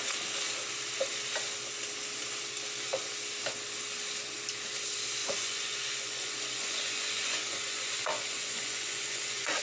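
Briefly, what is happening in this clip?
Meat searing in a frying pan, a steady sizzle that slowly grows louder, with scattered clicks and knocks of a wooden spoon stirring against the pan.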